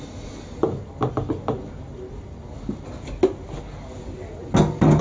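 Things being handled in a stainless steel sink: scattered light knocks and clicks, then a burst of louder clattering about five seconds in.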